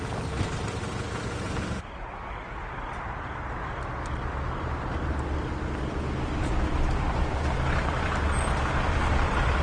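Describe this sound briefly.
A small truck's engine and road noise while it drives along.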